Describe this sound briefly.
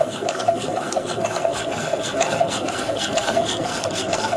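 Coil-winding machine running steadily as it winds copper wire onto the low-speed source coil of a Honda CB250N ignition stator: a constant whirring hum with a fast, fine pulse.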